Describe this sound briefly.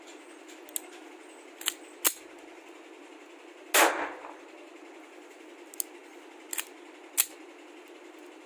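A pistol firing film-shooting blank cartridges.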